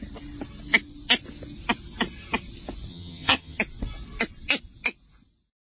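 Handling noise on a handheld phone camera: irregular sharp clicks and knocks over a low rumble as it is moved around close to a baby monkey. The sound cuts out completely for a moment near the end.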